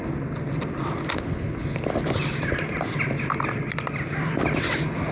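Sharp plastic clicks and light handling noise as the folding arms of a small camera drone are swung open, over a steady low hum.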